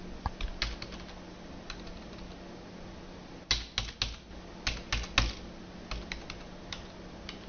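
Computer keyboard keys clicking in short groups as Windows + minus and Windows + plus shortcuts are pressed to step the Windows Magnifier zoom down and up, with the busiest bursts about three and a half and five seconds in.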